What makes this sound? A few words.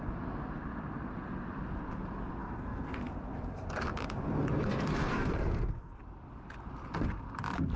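sliding door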